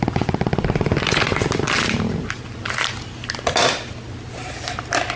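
Plastic instant-coffee sachets being handled and cut open with scissors. There is a quick run of small clicks for the first two seconds or so, then scattered crinkles and taps, the sharpest a little before the four-second mark.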